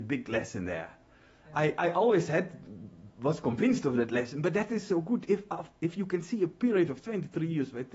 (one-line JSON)
{"title": "Office of Rosa Luxemburg Foundation, Johannesburg, South Africa - Jos Martens – proud people of the river…", "date": "2010-04-28 17:52:00", "description": "here Jos tells about his recent revising of Binga, now Basilwizi Trust has taken over the local development work. Basilwizi, that is \"the people of the river\"...\nThe entire interview with Jos Martens is archived here:", "latitude": "-26.14", "longitude": "28.03", "altitude": "1663", "timezone": "Africa/Johannesburg"}